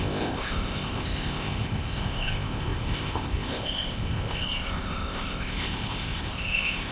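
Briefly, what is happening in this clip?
Freight train's covered goods wagons rolling past: a steady rumble of steel wheels on rail.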